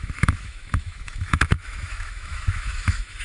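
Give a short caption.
Skis scraping and hissing over packed snow on a downhill run, with wind rumbling on a helmet-mounted camera. Frequent sharp knocks come through the helmet as the run goes over bumps.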